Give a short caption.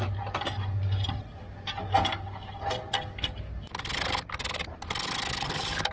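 A metal exhaust tip with its mesh spark-arrestor screen is handled and slid into a muffler outlet.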